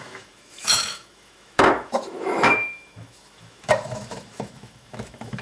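Roasted coffee beans tipped from a plate into a small electric blade coffee grinder's steel cup while the grinder is handled on a wooden worktop, with the grinder's motor not yet running. There are two loud knocks about one and a half seconds in, a sharp click near the middle, then light clicking and clatter as the lid is fitted.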